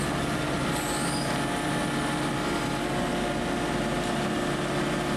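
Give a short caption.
Volvo mini excavator's diesel engine running steadily under working load.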